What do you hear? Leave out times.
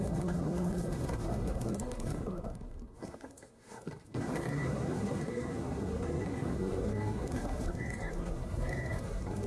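Mitsubishi Mirage engine revving up and down under hard driving, heard from inside the cabin, with tyres rumbling over grass.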